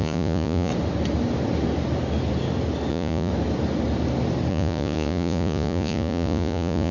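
A steady low machine hum drones on without change, with a few faint clicks over it.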